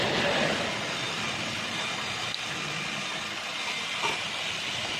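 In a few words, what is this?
vehicle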